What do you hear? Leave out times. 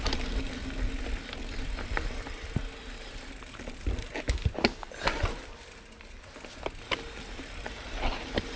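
Mountain bike riding along a dirt singletrack: a steady rumble of tyres on the trail.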